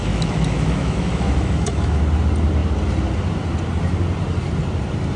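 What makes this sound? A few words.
traffic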